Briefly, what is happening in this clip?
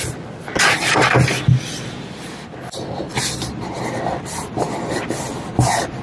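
Stiff blank pages of a new hardbound sketchbook being turned and pressed flat by hand: scattered short paper rustles and soft knocks of the book on the desk.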